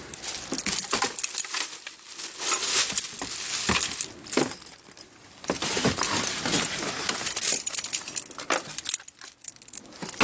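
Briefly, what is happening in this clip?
Car keys and a key fob jangling and clicking as they are handled, among irregular rustles and knocks from things in a hatchback's trunk. There are a few sharper knocks along the way.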